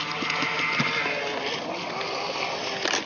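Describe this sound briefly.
A LiteHawk Charger RC speedboat's small electric motor whines faintly across the water over a steady hiss; the boat is running slow on a low battery.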